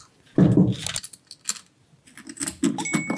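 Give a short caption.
Twin Keihin carburettors of a Honda CX500 being handled and set down on a workbench.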